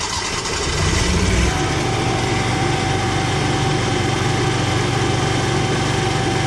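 Cummins Onan RV QG7000 gasoline generator being started: the starter cranks, the engine catches about a second in and picks up speed, then settles into steady running. It is run to circulate fresh oil after an oil change.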